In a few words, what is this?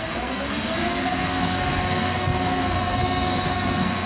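concrete mixer truck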